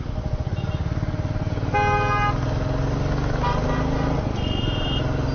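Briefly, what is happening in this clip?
Motorcycle engine running steadily at road speed.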